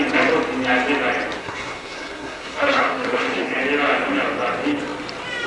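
Speech only: a man's voice speaking in Burmese, pausing briefly about halfway through.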